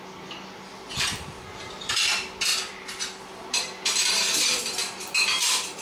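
A metal whisk clinking and scraping against a small stainless-steel pot while egg is scrambled in it, in a run of irregular clinks, the loudest near the end.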